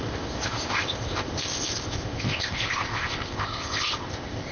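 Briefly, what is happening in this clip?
Rustling and light clicking of a cotton sheet as a baby macaque crawls and scrambles over it. The sound comes in about four short bursts, with faint brief chirps in between.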